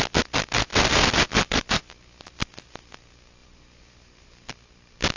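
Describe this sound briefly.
Crackling static from an analog FPV video receiver, in dense clusters of sharp pops and hiss over a low steady hiss.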